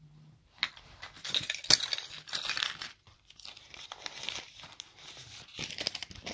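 Paper food wrapper crinkling as it is handled, in uneven spells with one sharp crackle a little under two seconds in.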